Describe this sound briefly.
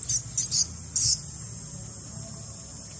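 Steady, high-pitched insect chorus of crickets or cicadas.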